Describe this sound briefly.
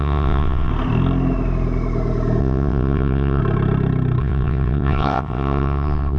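Abarth 695 Biposto's turbocharged 1.4-litre four-cylinder, heard at its Akrapovič exhaust tip while driving.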